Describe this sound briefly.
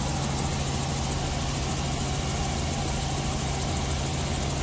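Helicopter in flight heard from inside the cabin: a loud, steady drone of engine and rotor with a strong low hum.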